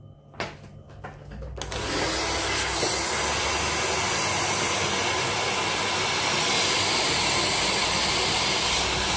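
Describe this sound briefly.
A few light clicks.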